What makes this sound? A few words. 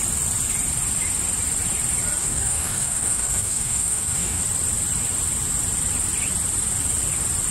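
insects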